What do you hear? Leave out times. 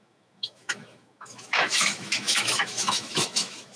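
A collage on card being picked up and slid off a tabletop: a few light clicks.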